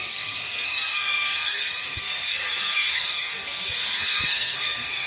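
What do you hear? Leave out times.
Corded electric rotary polisher running steadily with its buffing pad pressed against a plastic headlight lens, polishing out the yellowed, faded surface.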